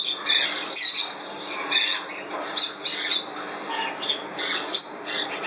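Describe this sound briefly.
Birds chirping and squawking without pause.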